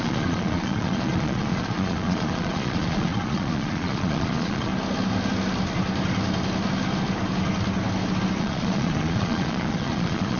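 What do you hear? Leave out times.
A boat's engine running at a steady, unchanging speed.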